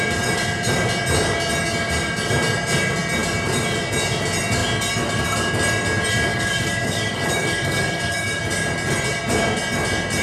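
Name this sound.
conch shell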